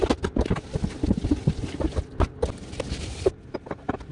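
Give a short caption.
Dishes, cups and utensils clattering and knocking irregularly as they are hand-washed in a stainless steel kitchen sink, with water running from the tap.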